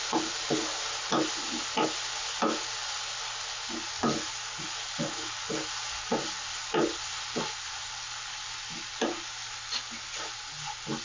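Onion-tomato masala with green peas sizzling in oil in a non-stick kadhai while a wooden spatula stirs it, with irregular taps and scrapes of the spatula against the pan. The steady sizzle is the spices and masala being fried (bhuna) before any water is added.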